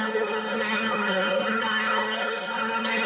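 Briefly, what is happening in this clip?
Church bells ringing in a full peal, many overlapping strikes each ringing on, starting abruptly.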